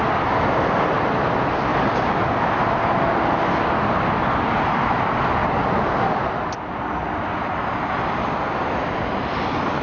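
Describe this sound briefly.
Steady dual-carriageway traffic noise: lorries and cars passing at speed, with tyre roar and engine noise.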